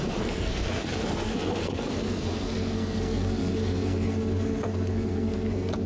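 Vinegar boiling off fire-heated rock in a steady hiss of steam, the acid reacting with the hot stone, over a steady low hum.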